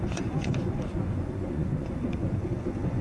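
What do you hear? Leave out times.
Steady low rumble of outdoor background noise.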